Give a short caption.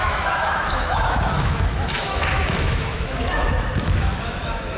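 Volleyballs being hit and bouncing on a wooden sports-hall floor during team warm-up, with frequent sharp strikes, short high squeaks of shoes on the court, and indistinct chatter of players in a large hall.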